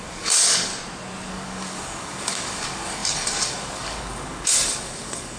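5 mm neodymium magnet balls snapping together with two sharp clicks about four seconds apart, the first the loudest, and a few faint ticks between them, as chains of balls join into a ring.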